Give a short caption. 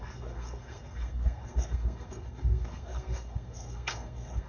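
Wooden spoon stirring thick barbecue sauce in a saucepan, giving faint, irregular scraping strokes against the pan, over a faint low hum.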